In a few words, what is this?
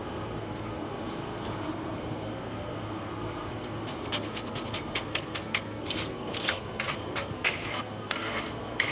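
concrete scoop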